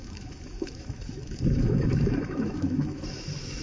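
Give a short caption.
Scuba diver breathing through a regulator underwater: a short hiss on each inhale.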